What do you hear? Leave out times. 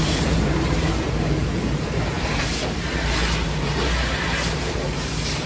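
High-pressure car-wash hose spraying a jet of water onto the underside of a car raised on a lift, a steady hiss and splatter over the constant low hum of the washer's pump motor.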